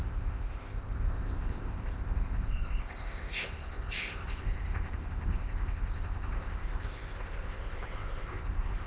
Traffic Sound, Old small streets, Narrow channel, Binaural recordings, Zoom H6+ Soundman OKM II
Shanghai, China, December 2013